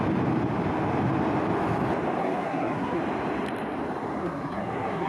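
Jet airliner engines at taxi power, heard from a distance as a steady, even noise.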